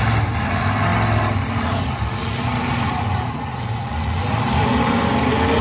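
Engines of several demolition derby cars running and revving together on a dirt arena, their pitch rising and falling.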